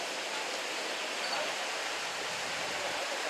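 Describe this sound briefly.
Riverboat deck ambience: indistinct passenger chatter over a steady rush of river water.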